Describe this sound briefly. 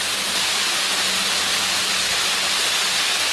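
Waterfall rushing steadily, an even hiss of falling water.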